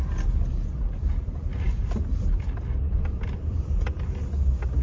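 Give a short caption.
Car cabin noise while driving on wet pavement: steady low engine and road rumble with tyre hiss, swelling a little a few times, and scattered light clicks and taps.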